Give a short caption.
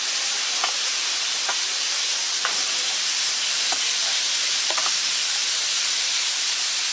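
Steady sizzle of kielbasa sausages and onions frying in a large flat pan, with occasional light clicks of metal tongs.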